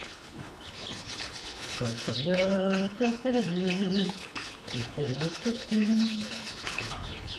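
Brass wire brush scrubbing rust off a bicycle sprocket, a scratchy rubbing that goes on throughout. A man's voice makes wordless sounds over it from about one and a half to six and a half seconds in.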